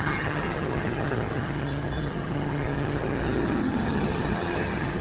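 Royal Enfield Hunter 350's single-cylinder engine running steadily at low speed on a rough road, heard from on the bike, with general road and traffic noise around it.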